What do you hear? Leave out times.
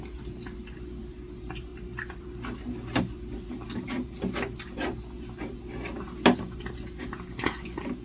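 A cat recovering from tooth extraction surgery for stomatitis eating.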